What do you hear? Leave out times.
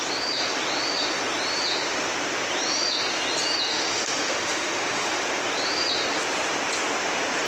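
Birds calling over a steady background hiss.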